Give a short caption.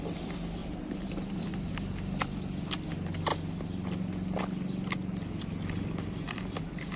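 Close-up chewing and mouth sounds of a man eating chicken curry with his fingers: many small wet clicks and smacks as he chews.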